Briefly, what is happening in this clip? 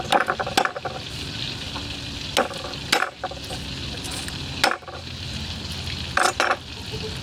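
Meat cleaver striking a wooden stump chopping block while cutting garlic: single knocks now and then as cloves are sliced.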